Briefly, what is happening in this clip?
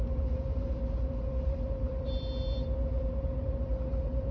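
MAN Lion's City 12C EfficientHybrid city bus (NL280, diesel mild hybrid) idling while standing still.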